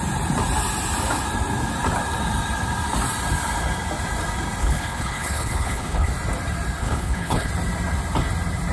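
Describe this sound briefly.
LMS Black 5 two-cylinder 4-6-0 steam locomotive starting away: a hiss of steam.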